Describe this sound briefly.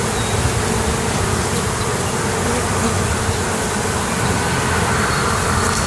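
Honeybees buzzing steadily in a low, even hum over an open hive full of bees.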